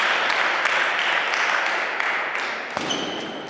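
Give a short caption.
Table tennis rally in a sports hall: the ball clicks sharply off the bats and table while the players' shoes squeak briefly on the hall floor.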